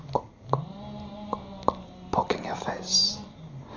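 A few soft, sharp clicks spread through the first half, and a short whispered hiss about three seconds in, over a low steady hum.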